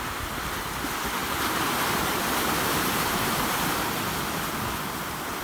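Sea surf washing in over a rocky shore of boulders, swelling about one and a half seconds in and easing again near the end.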